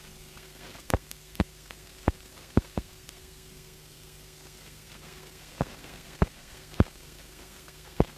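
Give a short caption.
Steady recording hiss with a low electrical hum, broken by scattered sharp clicks and crackles.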